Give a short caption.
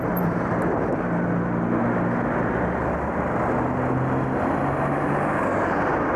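Steady traffic and road noise with a vehicle engine running.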